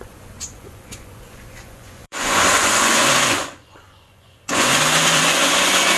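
Electric mixer grinder with a stainless steel jar grinding peanuts, green chillies, garlic and a little water into a chutney paste, run in two pulses: the motor starts about two seconds in, runs just over a second and winds down, then starts again a second later and runs to the end. Before it, a few light clicks of the jar being closed and seated.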